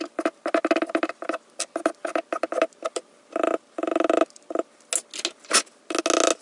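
A charcoal drawing tool rubbing on paper in many short strokes with brief gaps between them, with longer continuous strokes near the end.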